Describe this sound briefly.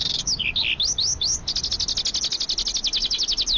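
Branjangan (Horsfield's bush lark) singing a continuous, fast run of high chirps and downward-slurred notes.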